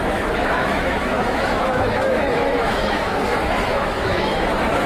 Mumbai, Dadar central, Queue in the hall
India, Maharashtra, Mumbai, Dadar, Railway station, hall, queue, crowd
Maharashtra, India